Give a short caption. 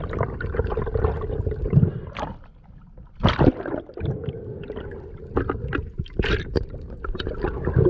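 Water gurgling and sloshing around an underwater camera, with scattered sharp clicks and knocks and a steady hum underneath.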